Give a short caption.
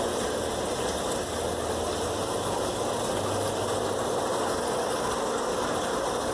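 Aquarium equipment running: a steady mechanical hum with an even rushing hiss, as from air pumps and filters.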